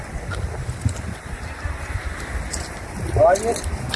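Uneven low background rumble with a few faint clicks, and a man's short spoken phrase near the end.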